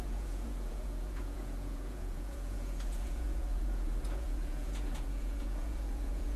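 1997 KONE Novel hydraulic elevator heard from inside its car while travelling: a steady low hum from the hydraulic drive, with a few faint clicks.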